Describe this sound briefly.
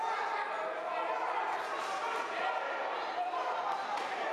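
Crowd of spectators talking and calling out in a large, echoing gym hall around an amateur boxing bout.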